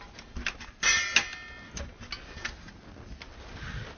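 Thin titanium stove plates clicking and clinking together as the front plate's interlocking notches are worked into the side plates by hand. About a second in, one louder metallic clink rings briefly.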